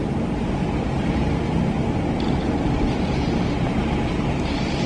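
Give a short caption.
A steady low rumbling background noise with no change in level, broken by a few faint light ticks.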